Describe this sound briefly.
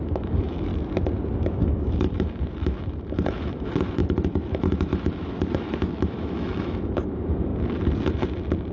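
Fireworks display in a continuous barrage.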